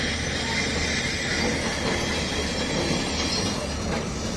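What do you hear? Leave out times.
Hyundai crawler excavator working rock: a steady diesel engine hum under the metal squeal and clank of its tracks and hydraulics.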